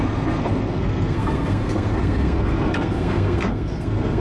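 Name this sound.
train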